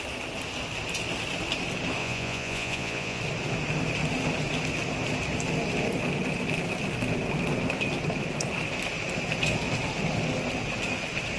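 Steady rain falling, an even hiss with scattered sharper drips. A single soft thump comes just at the start.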